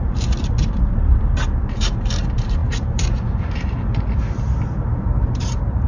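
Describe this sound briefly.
British shorthair kitten licking and mouthing its sleeping mother cat's head and ear.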